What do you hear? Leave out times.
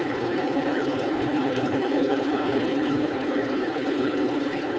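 Broom-handle wood-turning lathe running on a variable-speed inverter drive.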